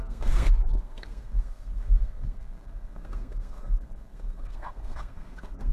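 Paper and cardboard packing rustling and scraping as it is pulled open by hand, with one louder rustle about half a second in, then fainter rustles and a few small ticks.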